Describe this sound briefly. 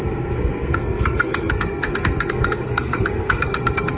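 Baby killdeer chicks peeping.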